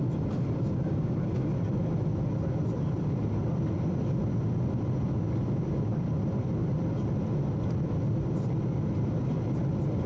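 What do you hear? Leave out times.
Airliner cabin noise in flight from a window seat: the jet engines and rushing air make a steady, even low rush with a faint steady hum, unchanging throughout.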